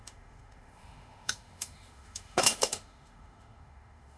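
Motorcycle roller drive chain and its connecting link clinking as they are handled: a few light metallic clicks, then a short cluster of louder clanks about two and a half seconds in.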